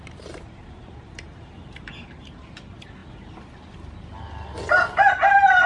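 A rooster crowing near the end: a couple of short broken notes, then one long held call. Before it there is only faint background with a few scattered small clicks.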